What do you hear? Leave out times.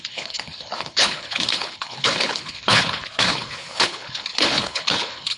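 Dry bamboo stems and twigs cracking and snapping as they are pulled and broken out of a bamboo clump. The cracks come as an irregular string of sharp snaps with crackling between them.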